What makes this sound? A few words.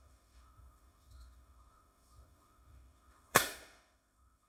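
air rifle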